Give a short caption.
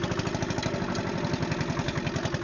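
Small inboard engine of a wooden river boat running steadily and loudly, close by.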